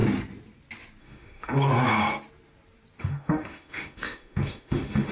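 A man groaning and breathing hard through a mouth burning from Carolina Reaper chilli, with one drawn-out groaning exhale about two seconds in and a run of short, ragged breaths after it. A sharp knock sounds just after the start.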